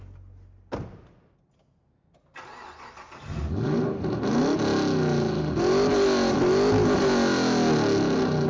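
A car door thuds shut, then a Toyota 80 Series Land Cruiser engine starts about two seconds in and is revved up and down several times through its freshly fitted Redback Extreme custom exhaust.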